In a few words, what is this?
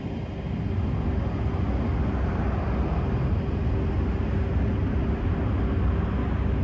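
road traffic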